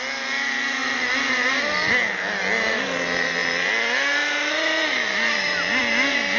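Small glow-fuel (nitro) engine of an RC buggy running hard, its high buzzing pitch rising and falling repeatedly as the throttle is blipped and eased, with a quick run of up-and-down revs near the end.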